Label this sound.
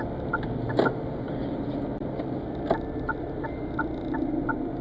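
turn signal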